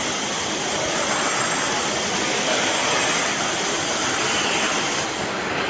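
Wet wipes production machinery running: a steady, even mechanical hiss and whir with no distinct rhythm.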